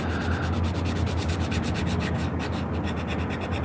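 Skin-coloured pencil rubbing lightly on paper in rapid back-and-forth shading strokes, about ten a second, faint.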